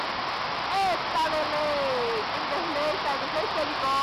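Waterfall water pouring down right onto the microphone in a loud, steady rush, with a person's voice calling out over it a few times.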